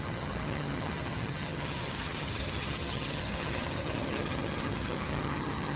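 Steady rushing road and wind noise from a moving vehicle, a little louder midway as a truck passes close alongside.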